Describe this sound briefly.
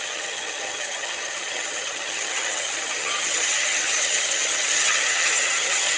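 Washed whole green moong dal sizzling in hot oil with fried onions in a metal pot as it is stirred with a spoon: a steady frying hiss with a few sharp clicks of the spoon against the pot.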